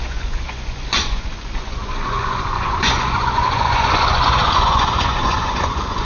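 VéloSolex 2200 moped's small two-stroke engine, mounted over the front wheel, running as the moped rides past, growing louder toward the middle and then fading away. Two sharp clicks, about half a second in and about two and a half seconds in.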